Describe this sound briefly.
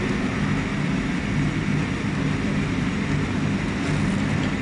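Steady hum and fan noise of running machinery, with a few faint metallic clicks as a threaded round cable connector is turned by hand.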